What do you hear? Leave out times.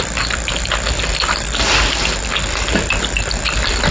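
Close-miked chewing of sushi: faint, irregular wet mouth clicks and smacks.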